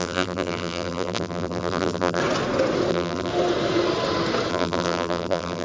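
Ford Focus 2's 1.8-litre four-cylinder engine running as the car rolls slowly over wet gravel, heard from inside the cabin, with light clicks of the tyres on the stones. The engine has an injector fault that makes it shake hard at idle.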